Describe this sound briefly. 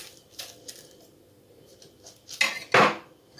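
A knife sawing through the flaky baked crust of a puff-pastry apple turnover on a ceramic plate: a run of small crackles and scrapes.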